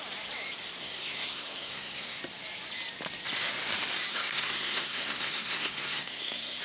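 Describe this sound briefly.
Insects chirring steadily at a high pitch, with a few light knocks and rustles as potted plants are handled and set down.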